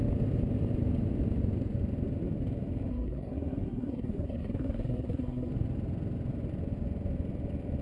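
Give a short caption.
Kawasaki KLR650's single-cylinder four-stroke engine running.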